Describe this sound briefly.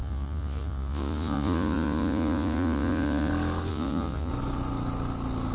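Harley-Davidson Dyna's V-twin through a Bassani Road Rage 2-into-1 exhaust, pulling away from a stop.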